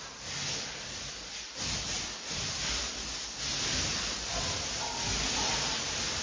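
Paint roller rolling primer onto a wall: a rasping hiss that swells and fades with each stroke.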